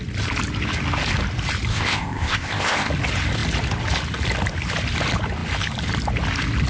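Feet wading through shallow water, sloshing and splashing irregularly with each step, over a steady rumble of wind on the microphone.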